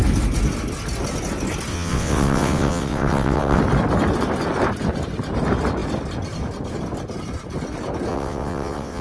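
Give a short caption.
1971 Chevrolet C50 dump truck's engine running.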